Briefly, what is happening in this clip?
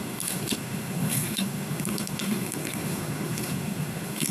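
A finger poking and squishing foam-bead slime in a small plastic pot.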